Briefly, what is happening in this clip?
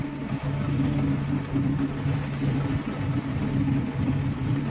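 New Holland T7.270 tractor's six-cylinder diesel engine running steadily, a constant low hum that holds its pitch throughout.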